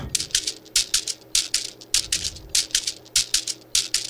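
A programmed shaker loop playing back on its own in a beat at 100 BPM: crisp shaker hits in a steady pattern, two to a beat, a little over three hits a second.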